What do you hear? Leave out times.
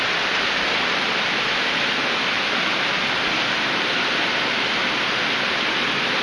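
Aquarium filtration and moving tank water making a steady, even rushing noise.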